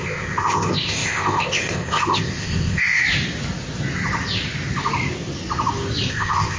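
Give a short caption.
Birds chirping outdoors.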